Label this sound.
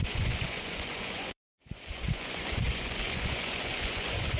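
rain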